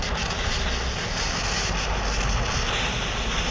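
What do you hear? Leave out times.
Butane jet torch lighter burning: a steady hiss of the flame with a low rumble under it, swelling and easing a little as it is played over the sugar.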